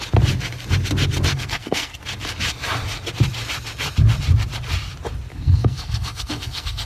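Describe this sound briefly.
A sponge rubbing leather conditioner over the leather uppers of an Allen Edmonds shoe, with irregular soft knocks and small clicks as the shoe is handled.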